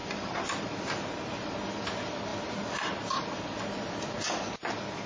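A few faint, irregular clicks and light knocks over a steady low hiss: cables and their plastic fittings being handled at a telecom equipment cabinet.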